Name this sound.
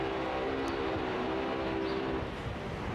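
vehicle engine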